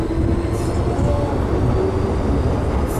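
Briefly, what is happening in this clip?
Metro-Cammell EMU motor car in motion, heard from inside.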